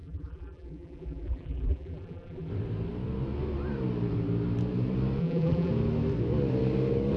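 An engine running and growing louder over several seconds, its pitch slowly rising and falling.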